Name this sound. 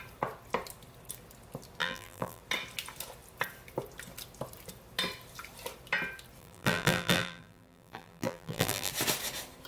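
stirring pot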